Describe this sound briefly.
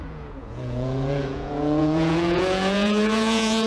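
Supercharged four-cylinder engine of a Lotus Exige S2 with a custom valved exhaust set wide open, accelerating hard past: very loud.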